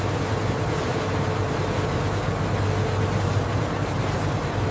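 Steady running noise of a food-processing conveyor line: an even hiss over a constant low hum, with a thin steady tone above it.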